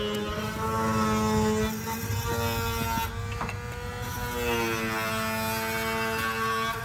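Power tool cutting off door shims flush with the frame: a steady buzzing whine whose pitch sags and recovers as the blade bites, with a brief dip about three seconds in.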